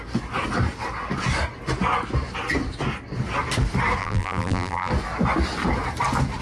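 Two Dobermans play-fighting: a fast, irregular string of short dog vocal sounds and panting, with low thuds of the dogs scuffling on a mattress.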